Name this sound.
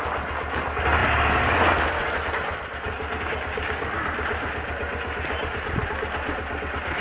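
motorcycle engine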